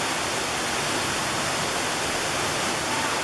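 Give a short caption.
Waterfall pouring into a pool: a steady, even rush of falling and splashing water with no breaks.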